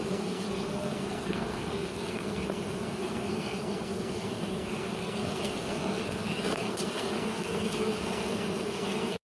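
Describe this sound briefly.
A swarm of honeybees buzzing steadily around their small exposed comb while the bees are brushed off by hand.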